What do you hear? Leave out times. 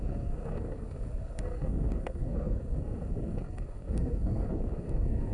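Wind buffeting the microphone of a camera carried on a moving bicycle: a steady low rumble.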